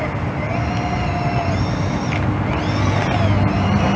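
Electric drive motors of an RC track loader, a converted Bruder 963 with a dozer blade, whining as it drives over sand; the whine rises and falls in pitch several times with the throttle, over a steady low rumble.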